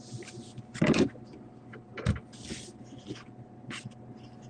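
Trading cards being handled over a tabletop: short papery slides and swishes as cards are flipped and laid down, with a louder knock about half a second in and a smaller one about two seconds in.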